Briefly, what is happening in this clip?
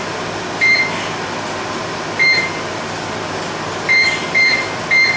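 An electric oven's control panel beeps as its buttons are pressed to set the timer. There are six short single-pitch beeps.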